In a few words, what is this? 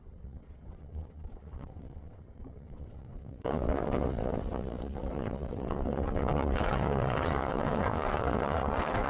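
wind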